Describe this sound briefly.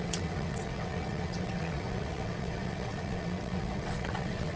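Steady low hum with a few faint, soft clicks, as a man sips and swallows a drink from a plastic cup.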